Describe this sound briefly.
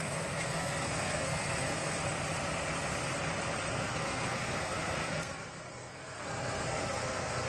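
Heavy water truck's 500 hp diesel engine idling steadily under a constant hiss.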